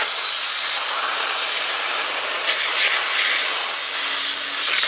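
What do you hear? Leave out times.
High-pressure washer jet blasting a plastic Coca-Cola bottle: a loud, steady hiss of spray with water and debris spattering off the bottle and the concrete.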